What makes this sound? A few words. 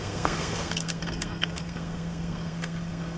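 hand tool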